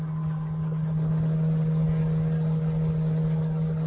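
A small river boat's outboard motor running at a steady speed, a constant drone, with water rushing and spraying along the hull.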